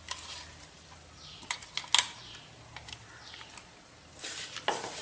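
A hand mixing crumbled soya chunks into ground masala paste in a stainless steel bowl. At first there are scattered light clicks against the steel. About four and a half seconds in, a louder, steady rubbing and pressing of the mixture begins.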